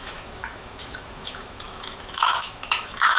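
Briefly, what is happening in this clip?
Close-up eating sounds of boiled seafood: sucking and chewing meat and juice from crab and shrimp shells, with wet lip smacks and mouth clicks coming at irregular moments.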